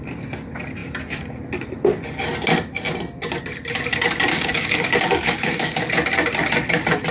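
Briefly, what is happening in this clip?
Egg-and-milk custard being whisked briskly in a stainless steel bowl.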